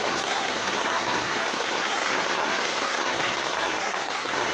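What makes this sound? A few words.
rain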